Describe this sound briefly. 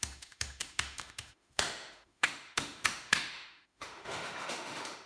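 Food being smashed and smeared by hand on a tiled floor: irregular knocks, cracks and crinkling.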